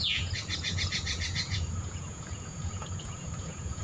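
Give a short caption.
A bird calling: three quick downward-sliding whistles.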